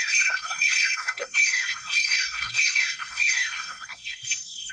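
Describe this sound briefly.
Partridge chicks calling continuously while they feed: dense runs of quick, high twittering peeps with some lower clucking notes.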